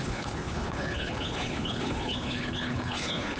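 Outdoor park ambience: short high chirps, bird-like, and faint distant voices over a steady low rumble.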